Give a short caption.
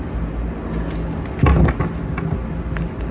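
Scattered light knocks and taps from tarot cards being handled against a table, about five in all.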